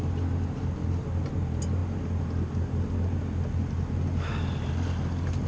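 Yamaha 190 FSH jet boat's engine running steadily, a low even hum under wind and water noise.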